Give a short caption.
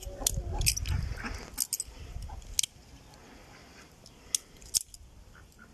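Butterfly knife being flipped and twirled: irregular sharp metallic clicks and clacks as the handles swing around the pivots and knock against the blade and each other. Low rumbles come in between at times.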